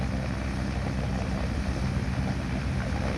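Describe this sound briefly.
EH-101 Merlin helicopter hovering low, its five-blade rotor and three turbines making a loud, steady drone with a deep rotor beat.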